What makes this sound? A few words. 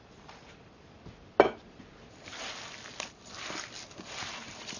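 plastic bag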